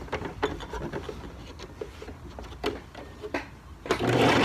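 Cotton fabric being folded and handled at a sewing machine, light rustling with small scattered clicks, then a louder, brief burst of rustling noise near the end.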